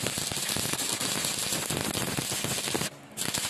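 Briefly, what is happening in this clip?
Stick (arc) welding: the electrode's arc crackling and sputtering steadily as the bead is laid.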